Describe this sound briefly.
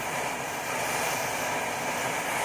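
Rows of standing matchsticks catching fire one after another and burning: a steady hiss of flame that grows slightly louder as the fire spreads.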